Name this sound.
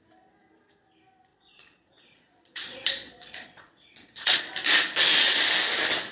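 plastic wrap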